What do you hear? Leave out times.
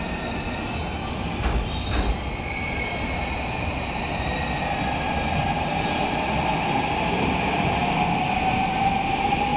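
JR Kyushu 821 series electric train starting off from a station platform.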